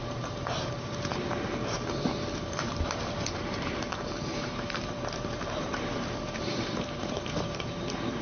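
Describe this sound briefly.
Maltese mother dog licking and nibbling her newborn puppy to clean it: small, irregular wet licking and smacking clicks, with a faint steady hum beneath.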